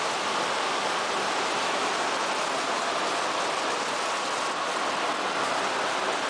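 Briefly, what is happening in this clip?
Tepo-auto TP901 tunnel car wash running, with water jets spraying and rotating brushes turning over a car: a steady hiss of spray that holds at an even level.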